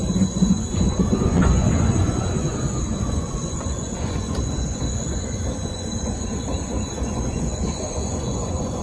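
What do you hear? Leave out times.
Vintage subway car rolling slowly over the rails.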